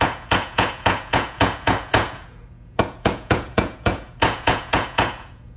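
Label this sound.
hammer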